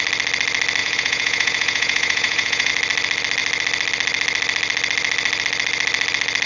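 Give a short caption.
Film projector running: a steady, fast mechanical clatter and whir that does not change.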